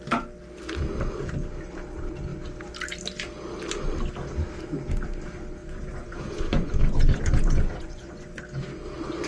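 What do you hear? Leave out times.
A gloved hand sloshing and feeling around in a stainless-steel sink full of standing water, with irregular splashes, drips and small knocks. The water stands because garbage is sitting on top of the drain and blocking it.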